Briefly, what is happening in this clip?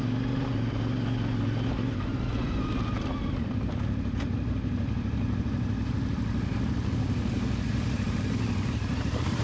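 CFMOTO 450MT motorcycle's parallel-twin engine running steadily under way on a trail ride.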